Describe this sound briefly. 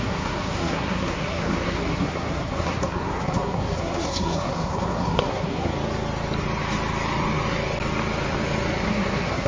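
High-pressure sewer jetter's engine and pump running steadily while jetting a 300 mm drain line.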